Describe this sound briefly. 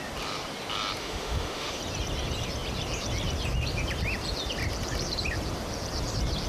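Outdoor ambience of birds calling.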